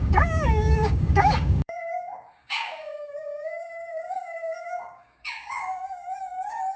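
French bulldog howling in long, drawn-out, steady cries, two full howls with a short break between them and a third starting at the end. Before that, about two seconds of low rumble with a few short rising-and-falling vocal sounds cut off abruptly.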